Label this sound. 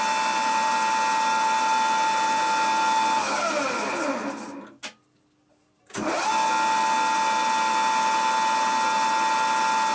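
grinder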